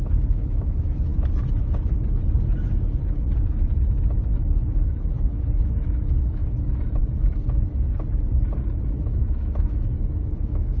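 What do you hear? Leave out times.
A truck rolling slowly over a gravel road, heard from inside the cab: a steady low rumble of engine and tyres, with scattered clicks and creaks.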